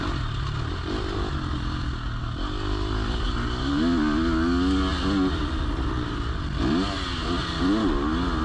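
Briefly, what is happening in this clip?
KTM SX-F single-cylinder four-stroke motocross bike engine revving up and falling back over and over as the throttle is opened and closed on the track, heard close from the onboard camera with a low wind rumble.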